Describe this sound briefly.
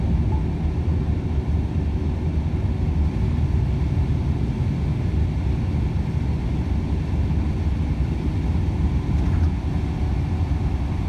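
Cab interior of a Volvo FH 500 truck at motorway cruising speed: the steady low drone of its 13-litre six-cylinder diesel engine mixed with tyre and road noise.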